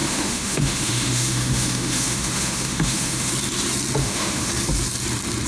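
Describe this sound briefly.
Riced cabbage frying and sizzling in oil in a nonstick pan while it is stirred with a wooden spatula.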